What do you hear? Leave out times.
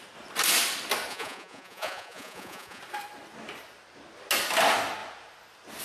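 Plastic clacks, clicks and scrapes of a Canon LBP2900 laser printer's casing being taken apart by hand as covers are unclipped and lifted off.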